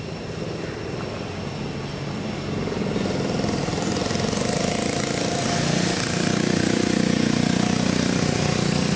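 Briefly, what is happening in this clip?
A motor vehicle passing.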